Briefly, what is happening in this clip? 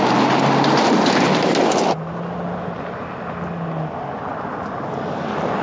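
2023 Mercedes-Benz GLC driven fast on a dirt track, its tyres spraying gravel and dirt, with the engine note rising under throttle.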